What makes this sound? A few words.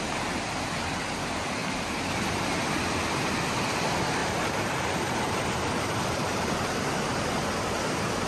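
river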